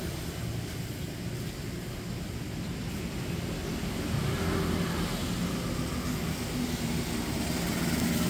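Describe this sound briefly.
Street traffic: motor vehicles running and passing, a steady low hum that swells louder several times as vehicles go by.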